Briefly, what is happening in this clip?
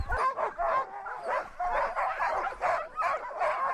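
Many harnessed sled dogs yipping, whining and barking all at once in a dense, unbroken chorus of high, overlapping yelps: the excited clamour of a team waiting to run.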